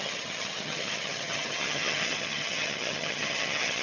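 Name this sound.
firework fountain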